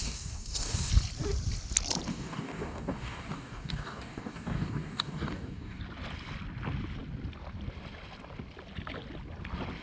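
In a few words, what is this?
kayak paddling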